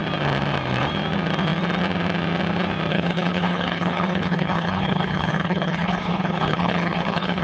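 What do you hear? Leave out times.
DJI Phantom quadcopter's motors and propellers whirring steadily in flight, heard close up from the GoPro mounted on its frame. The hum shifts up and down a little in pitch as the motors adjust speed to steer and hold position.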